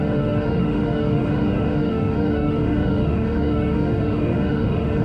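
Airliner cabin noise during the climb after takeoff: the jet engines and airflow make a steady, even rumble with a hum of several fixed tones on top.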